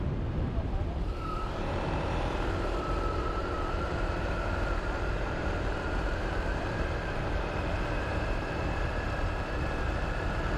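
Steady wind rush over a helmet-mounted camera while riding a motorbike at highway speed, mixed with engine and tyre noise and a faint steady whine.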